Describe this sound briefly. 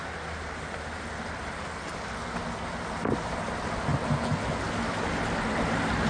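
Steady rushing of a small stream.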